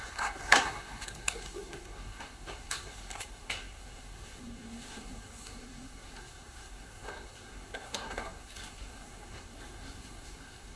cologne, herzogstrasse, sex shop
kunden im sex shop, nachmittags, gedämpfte aber amüsierte unterhaltungen, im hintergrund o-töne aus einem film (non sex)
soundmap nrw:
social ambiences/ listen to the people - in & outdoor nearfield recordings
3 August 2008